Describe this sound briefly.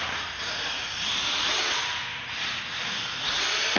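RC monster truck driving hard on a concrete floor: its motor and tyres make a high, rising and falling rushing whine.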